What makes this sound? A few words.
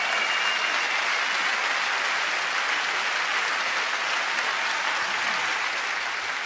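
applause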